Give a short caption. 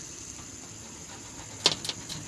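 A plastic fidget spinner handled and flicked in the fingers: a series of sharp irregular clicks.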